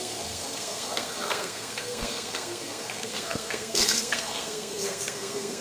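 Oxy-acetylene gas torch hissing steadily as gas flows from the tip, briefly louder about four seconds in.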